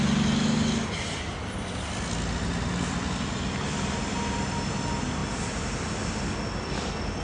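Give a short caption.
EMD SD70ACe diesel locomotives of a freight train running as they approach.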